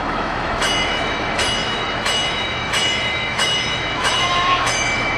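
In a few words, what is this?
bell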